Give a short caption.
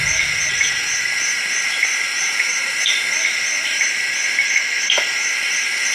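Insect chorus, crickets chirping.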